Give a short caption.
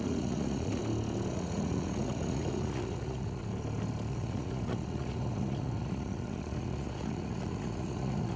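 Small tiller-steered outboard motor running steadily, an even low engine hum.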